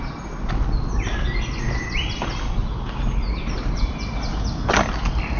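Small woodland songbirds singing: several quick runs of high, sliding notes, with the walker's footsteps tapping on a dry dirt path and a steady low rumble underneath.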